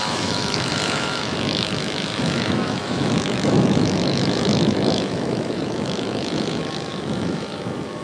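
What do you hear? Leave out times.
Engines of radio-controlled model airplanes running in flight.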